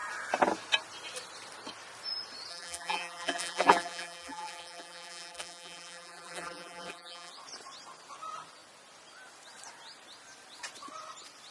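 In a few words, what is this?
chicken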